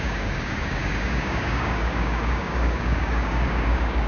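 Steady outdoor background noise with a strong low rumble and no distinct events.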